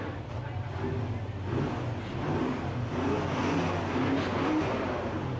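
A car engine running, growing louder through the middle and peaking near the end, with people's voices alongside.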